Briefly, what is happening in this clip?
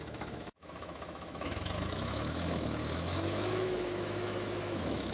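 Swaraj 855 tractor's three-cylinder diesel engine running steadily.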